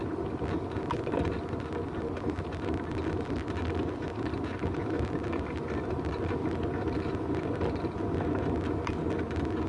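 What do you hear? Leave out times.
Bicycle riding on an asphalt trail, heard from a handlebar-mounted phone: steady tyre and wind rumble with a handful of sharp clicks and knocks from the bike over the bumpy pavement.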